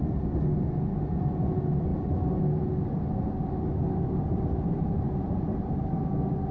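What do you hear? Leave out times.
Onboard running noise of an Alstom Comeng electric suburban train at speed: a steady rumble of wheels on track with a faint whine from the traction motors that rises slowly in pitch.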